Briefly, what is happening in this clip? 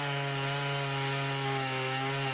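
STIHL chainsaw cutting into the trunk of a dead white fir at high revs, with a steady engine note.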